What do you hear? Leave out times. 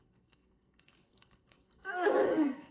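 A few faint light clicks.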